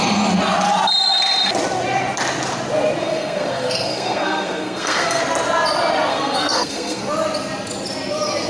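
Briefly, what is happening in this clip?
Basketball game in an echoing gym: players and onlookers shouting and talking, with the ball bouncing on the court.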